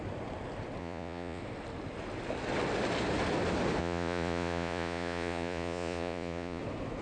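Ocean waves washing against the boulders of a rock jetty, building to a louder splash about two and a half seconds in and then easing off.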